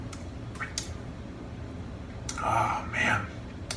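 A man savouring a sip of whiskey: faint mouth clicks early on, then two short breathy exhales a little over halfway through.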